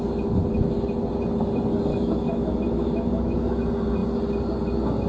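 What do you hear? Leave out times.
Crawler excavator's diesel engine running steadily with a low hum while the machine works a mound of loose soil.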